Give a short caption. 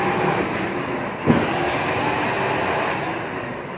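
Battery-powered ride-on toy police car driving.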